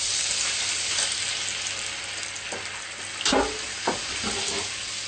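Fresh orange juice poured into hot oil and pork fat in a frying pan, sizzling hard at first and slowly easing to a steadier, quieter sizzle as the juice starts turning into a sauce. A couple of light knocks about three and a half seconds in.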